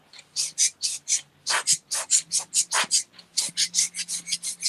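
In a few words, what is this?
hand pump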